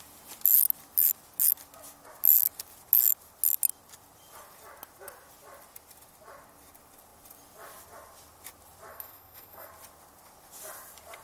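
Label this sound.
ratchet wrench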